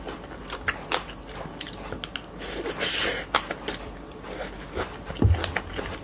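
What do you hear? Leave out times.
Close-miked eating sounds: chewing and mouth noises, with chopsticks and a spoon clicking and scraping against wooden bowls of rice and stew. Irregular quick clicks throughout, with a few soft low thumps.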